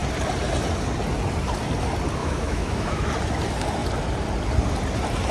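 Steady rushing of shallow river water flowing over and around rocks, mixed with low rumbling wind.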